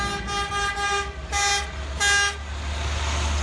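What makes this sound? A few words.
truck horn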